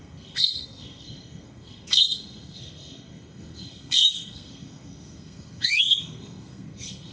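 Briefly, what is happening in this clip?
Caged jalak (myna) calling.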